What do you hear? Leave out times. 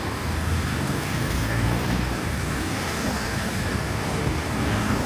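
City street traffic.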